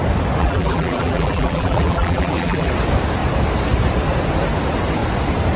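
Steady noise of wind and rough water, heaviest in the low end, with wind buffeting the microphone.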